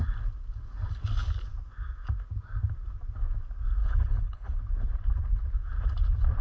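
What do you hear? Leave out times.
Footsteps on a dirt trail picked up by a body-worn camera, with scattered short crunches and ticks over a steady low rumble of wind and handling noise on the microphone.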